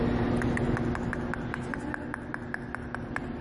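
A rapid run of sharp clicks, about five a second for a couple of seconds, made to catch the attention of a resting white rhinoceros, over a steady low hum.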